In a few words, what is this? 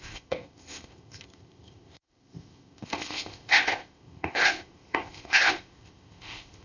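knife chopping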